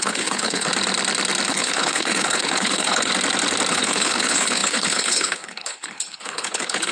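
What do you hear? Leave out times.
Domestic sewing machine stitching a seam through cotton fabric, a rapid, even ticking of the needle.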